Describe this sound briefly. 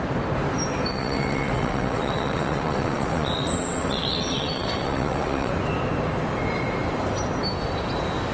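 Songbirds chirping on and off.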